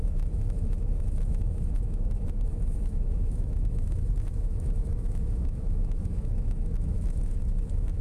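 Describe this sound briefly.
Steady road noise inside a moving car's cabin: low engine and tyre rumble on a snow-packed road, with a faint steady hum above it.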